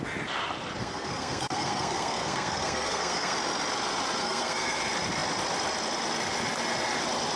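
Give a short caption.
Mercedes-Benz M-Class SUV's engine running steadily at low speed as the vehicle crawls over articulation ramps and up a steep ramp.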